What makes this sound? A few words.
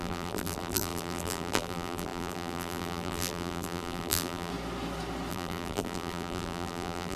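screwdriver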